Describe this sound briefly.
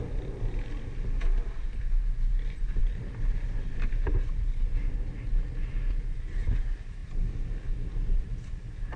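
Dirt bike engine running under throttle on a dirt trail, revving up and down with the riding, over a constant low rumble.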